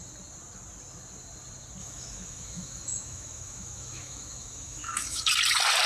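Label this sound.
water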